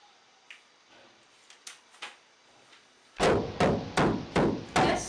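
Loud, rapid knocking on a door, about six sharp knocks a third of a second apart, starting a little past halfway.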